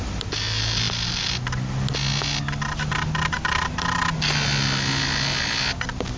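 Video camera's zoom motor whirring as the lens zooms in and back out, a low hum with slowly shifting pitch and hiss that starts and stops, with several sharp clicks, the loudest near the end.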